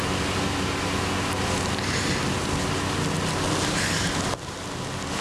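Steady rushing noise over a low hum. The upper part thins out suddenly about four seconds in.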